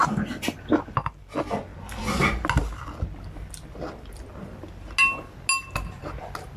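Dishes clinking as a ceramic bowl is handled during a meal: scattered small clicks, then two bright ringing clinks about five seconds in, half a second apart.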